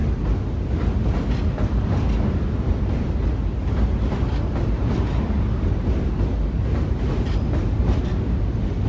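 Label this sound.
subway train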